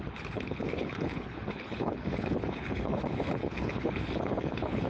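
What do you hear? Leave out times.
Wind buffeting the microphone of a camera on a moving bicycle, with many irregular knocks and rattles as the bike rolls over a rough gravel path.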